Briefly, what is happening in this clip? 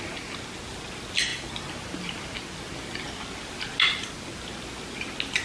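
Gulps of water drunk from a plastic bottle.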